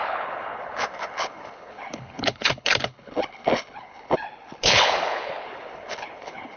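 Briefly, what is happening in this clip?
Hound barking in the distance on and off.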